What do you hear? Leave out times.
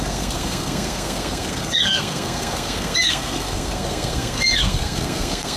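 Asian small-clawed otter squeaking.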